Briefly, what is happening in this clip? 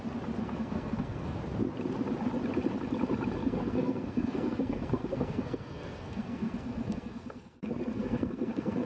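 Scuba diver breathing through a regulator.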